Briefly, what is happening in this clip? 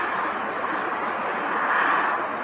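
Steady outdoor background hiss, even and without a pitch.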